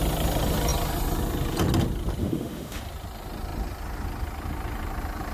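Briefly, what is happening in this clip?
Kubota U55-4 mini excavator's diesel engine idling steadily.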